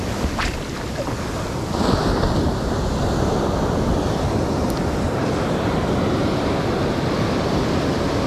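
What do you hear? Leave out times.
Ocean surf washing and breaking in the shallows, close at hand.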